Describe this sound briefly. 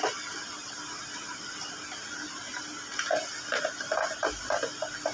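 Clear plastic parts of a hang-on-back aquarium filter clicking and knocking as they are handled and snapped together. There are scattered sharp clicks.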